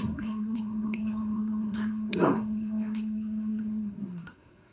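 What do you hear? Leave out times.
A steady, low pitched tone from a CFR Class 43 'Bobica' electric locomotive.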